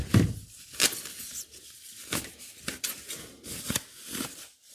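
Plastic wrapping crinkling and rustling in irregular bursts as a speaker is unwrapped from its packaging, with a couple of dull bumps from handling at the start.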